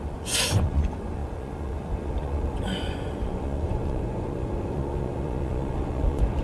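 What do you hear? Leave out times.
Steady engine and road rumble heard inside a small car's cabin while driving, with a few short hissing noises.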